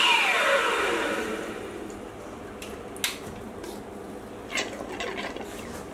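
Mini milling machine spindle whining, then spinning down with a falling whine about half a second in until it stops. Afterwards a faint steady hiss with a couple of sharp ticks.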